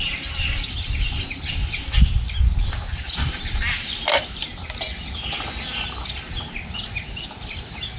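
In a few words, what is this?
birds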